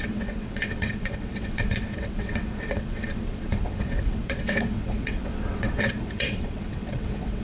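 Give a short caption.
Lock pick and tension wrench working the pins of a modified Yale pin-tumbler cylinder: scattered small metallic ticks and scrapes.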